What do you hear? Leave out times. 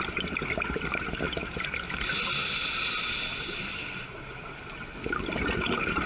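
Scuba diver breathing through a regulator, heard underwater.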